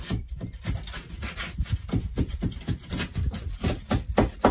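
Water-rotted wood framing in a motorhome's cabover being pulled and scraped out by hand: a busy run of irregular crunching, cracking and scraping strokes, with a few short creaks.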